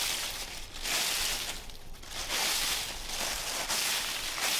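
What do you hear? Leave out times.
Wild turkey gobbling.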